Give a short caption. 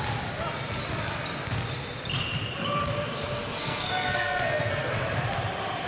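Basketball being dribbled on a hardwood court in a large echoing hall, with players' voices calling out and high squeaks from shoes on the floor.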